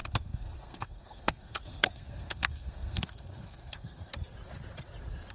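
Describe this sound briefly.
Hand hoes chopping into dry soil: faint, irregular strikes and scrapes.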